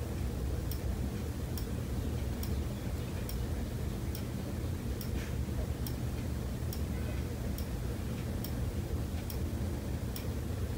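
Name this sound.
ticking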